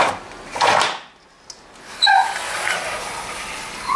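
A dog yipping: a couple of short, high yelps about two seconds in, preceded by a rush of noise and a sharp click in the first second.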